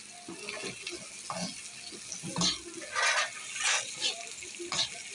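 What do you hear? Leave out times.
Metal spoon stirring thick haleem in a steel pot, scraping and clinking irregularly against the pot's bottom and sides.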